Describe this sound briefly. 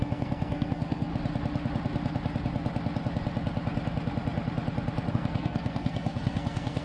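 Ursus C45 tractor's single-cylinder two-stroke hot-bulb engine running on the move, a fast, even beat of exhaust pulses.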